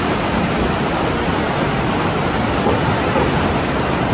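Steady rushing of a fast mountain creek's whitewater pouring through a narrow rock canyon, an even, unbroken noise. Two faint knocks sound a little after two and a half seconds in.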